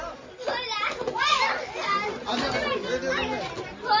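Overlapping chatter and calls of a group of young children mixed with adult voices, none clear enough to make out words.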